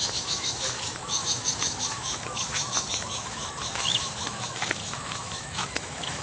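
Insects chirping in fast, evenly spaced high pulses in the grass, with short rising-and-falling chirps repeating lower down and a few faint footsteps on grass.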